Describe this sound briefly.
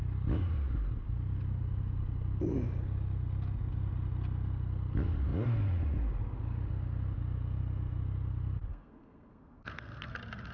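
Onboard motorcycle riding audio. First a motorcycle engine runs with its revs rising and falling a few times.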